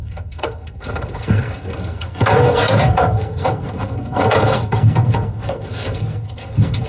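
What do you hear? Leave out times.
Hands moving furnace wiring and a clamp meter in a sheet-metal blower compartment: scattered clicks, knocks and rustles.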